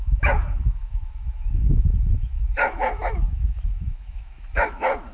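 A dog barking in short groups: one bark, then three close together, then two, about every two seconds, over a steady low rumble.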